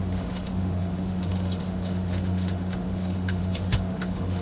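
Light, irregular clicks and scratches of hands handling a disassembled remote control's circuit board and plastic case, with one louder tap about four seconds in, over a steady low hum.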